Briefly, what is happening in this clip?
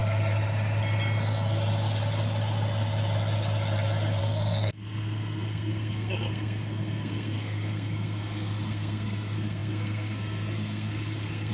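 New Holland combine harvesters running steadily while cutting rice, engine and threshing machinery going without a break.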